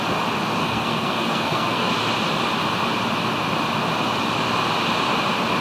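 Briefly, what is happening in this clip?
Steady rush of ocean surf mixed with wind noise, unchanging throughout.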